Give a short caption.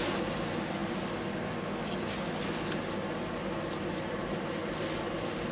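Gloved hands handling and fitting the wiring into the open plastic housing of a DeWalt DCH273 rotary hammer.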